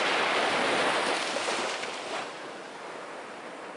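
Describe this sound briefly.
Small sea waves breaking and washing up a sandy beach.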